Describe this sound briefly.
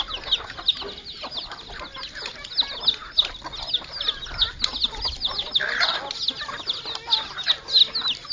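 A flock of native chickens feeding: hens cluck softly under a rapid, continuous high peeping of chicks.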